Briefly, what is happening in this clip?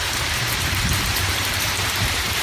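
Water dripping and spattering off wet travertine rock, a steady rain-like patter with a few sharper drips, over a low, uneven rumble.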